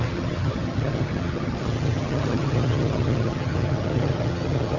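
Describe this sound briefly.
SEPTA Silverliner electric multiple-unit commuter train running along an underground station platform.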